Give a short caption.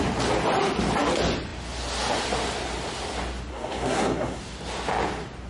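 Clothing rustling and soft knocks as two bodies shift and press on a floor mat during hands-on massage.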